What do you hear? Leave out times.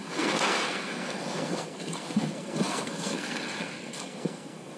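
Small waves breaking and washing up a shingle beach.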